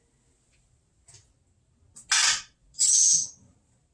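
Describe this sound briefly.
African grey parrot making three short, hissy, rasping sounds.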